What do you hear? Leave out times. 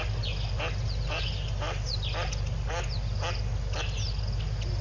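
Yellow-billed ducklings peeping continuously.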